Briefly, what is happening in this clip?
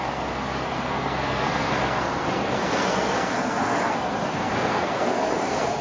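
Embraer EMB 120 Brasilia's twin turboprop engines at takeoff power on the takeoff roll.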